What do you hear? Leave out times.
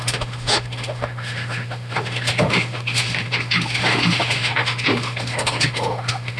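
Young coturnix quail in a wire cage calling softly, with many small clicks and scratches from pecking and moving about, over a steady low hum.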